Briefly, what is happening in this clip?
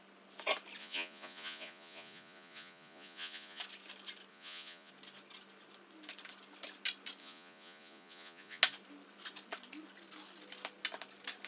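Irregular soft clicks, rubbing and rustling as a bicycle rear wheel is handled and its tyre is worked around the rim by hand.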